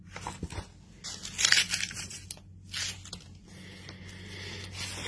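Paper rustling and crinkling in several short bursts, with a longer stretch near the end, as a sheet of paper and book pages are handled.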